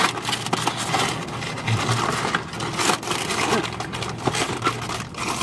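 Paper fast-food bags and wrappers rustling and crinkling as they are handled, with small irregular crackles and clicks throughout.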